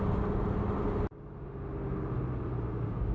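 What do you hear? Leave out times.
Ford Shelby GT500's supercharged V8, heard from inside the cabin, accelerating hard through the gears.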